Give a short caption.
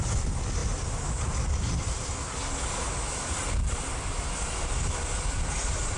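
Sydney Trains double-deck electric trains passing on the tracks, a steady rumble of wheels on rail, with wind buffeting the microphone.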